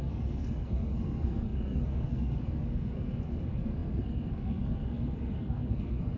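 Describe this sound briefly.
Steady rumble of road and engine noise inside the cabin of a moving car.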